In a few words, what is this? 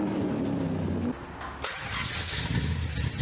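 car engine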